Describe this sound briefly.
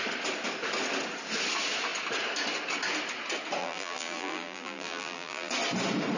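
Irregular metal knocks and clinks as parts of a 4S-120 reaper's chain drive and cutter-bar frame are handled and fitted by hand, with a few louder noisy bursts along the way.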